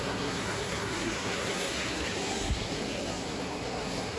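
Wind buffeting a phone's microphone: a steady rushing rumble with a hiss above it, and one brief louder thump of a gust a little past halfway.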